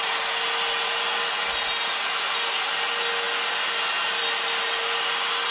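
Electric die grinder with a coarse Saburrtooth flame burr running steadily with a constant whine, grinding away and smoothing the wood of a small carved heart.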